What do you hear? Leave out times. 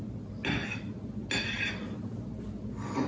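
A metal frosting spatula working frosting on a cake, with a few faint, scattered clinks and taps as it touches the cake stand.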